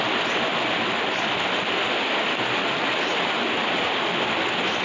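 River water rushing over rocks in white-water rapids: a steady, unbroken rush.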